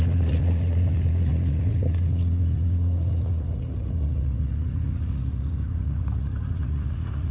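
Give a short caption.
A steady low engine rumble that shifts pitch a few times.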